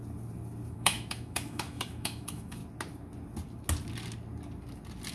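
Hands patting a ball of corn masa (nixtamal dough) between the palms: a run of sharp, moist slaps, about three a second, stopping about four seconds in.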